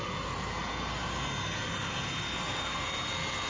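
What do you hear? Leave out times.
Handheld electric paint sprayer running steadily while spraying Plastidip: a constant motor whine over the hiss of the spray.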